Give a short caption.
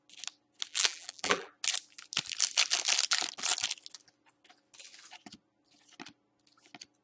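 Foil wrapper of a Panini Select hockey card pack crinkling and tearing as it is opened by hand. Short rustles come first.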